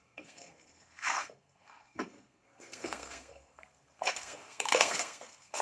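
Demolition rubble and broken tiles crunching and scraping in a string of irregular bursts, the loudest about five seconds in.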